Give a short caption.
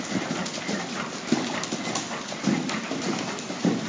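Muffled hoofbeats of a Swedish Warmblood horse cantering on sand arena footing, a steady run of soft thuds.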